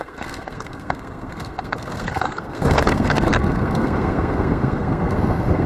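Mountain bike riding over a rough trail: wind buffeting the microphone, with scattered clicks and rattles from the bike. About three seconds in the wind rumble suddenly gets much louder and stays that way.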